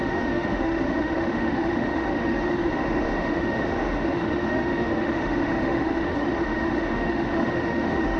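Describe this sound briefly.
Jet fighter's engine heard from inside the cockpit while taxiing: a steady rumble with a constant high whine.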